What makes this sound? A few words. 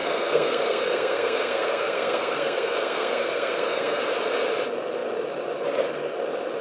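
blowtorch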